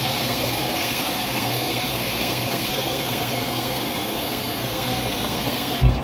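Kitchen tap running water onto boiled noodles in a mesh strainer, splashing into a pan of water in a steel sink. The running stops about five and a half seconds in, with one short low thump.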